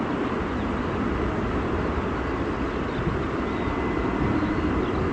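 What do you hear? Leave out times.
Eurowings Airbus A319's CFM56 jet engines on final approach, heard at a distance as a steady jet rumble that grows slowly louder, with a faint high whine above it.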